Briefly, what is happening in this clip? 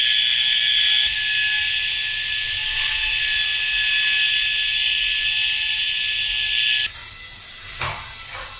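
TIG welding arc on steel.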